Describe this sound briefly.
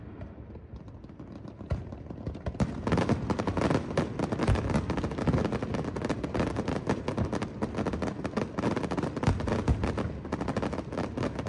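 Fireworks display.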